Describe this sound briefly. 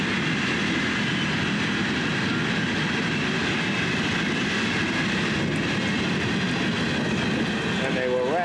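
Empty open-top hopper cars of a freight train rolling past close by: a loud, steady rumble and rattle of steel wheels on the rails.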